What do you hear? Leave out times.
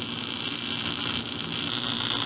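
AC TIG welding arc on an aluminum cylinder-head fin: a steady electrical hum with hiss, set at about 45 amps. It breaks off briefly a few times as the arc stops and restarts.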